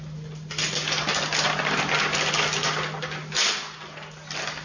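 Stiff plastic laminating-pouch film crackling and rustling as it is handled and pulled apart into its two sheets, for about three seconds, ending in a sharp snap.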